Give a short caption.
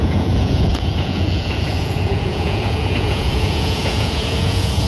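Keihan 8000 series electric train passing close by: a steady heavy rumble with wheels clacking over the rail joints.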